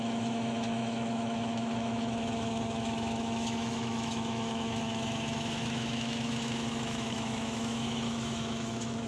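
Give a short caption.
A self-propelled forage harvester and the tractor beside it run steadily while harvesting and chopping green fodder, giving a constant-pitched mechanical drone.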